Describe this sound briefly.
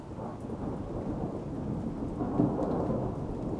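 Steady rain falling.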